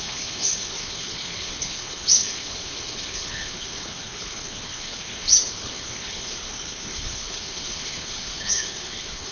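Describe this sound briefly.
A steady high insect drone.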